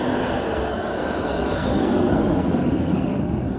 Sound effects > Vehicles
Tram's sound 1
Urban Tram Stop - Wet Evening - Sammonaukio Description: Tram arrival and departure sequences including door chimes and wheel squeal. Wet city acoustics with light rain and passing cars. Recorded at Sammonaukio (19:00-20:00) using iPhone 15 Pro onboard mics. No post-processing applied.
city, field-recording, tram